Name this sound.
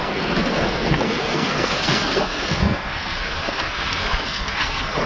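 wind and water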